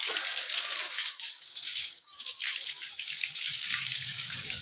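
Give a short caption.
Water pouring from a watering can over stacked plastic oyster-mushroom bags, splashing and running down them.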